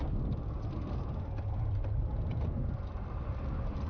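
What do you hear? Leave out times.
Small boat under way on a two-stroke outboard motor, running at a steady pace, with wind and water noise.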